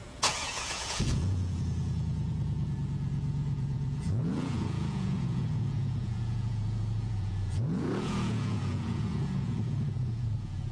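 Chevy 6.0-litre V8 through a Banks exhaust: cranked by the starter about half a second in, it catches and settles into a steady idle. It is then blipped three times, each rev rising quickly and falling back to idle.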